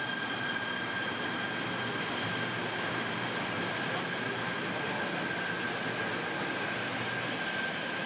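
KTM Komuter electric commuter train running at the station platform: a steady rushing noise with a thin high whine that rises slightly in pitch near the end.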